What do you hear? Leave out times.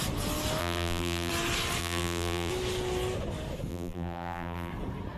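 Drift car's engine running hard, its note wavering up and down, with tyres skidding through a sideways slide.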